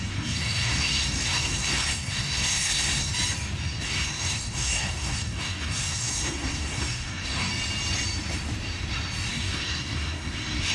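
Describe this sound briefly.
Empty rock hopper cars rolling by, their steel wheels squealing in high shifting tones over a steady low rumble of wheels on rail. The squeal comes from wheel flanges grinding on a curve. A few sharp clanks sound along the way.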